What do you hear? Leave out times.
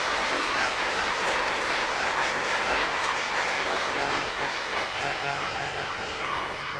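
Theatre audience applauding, a dense, even clapping.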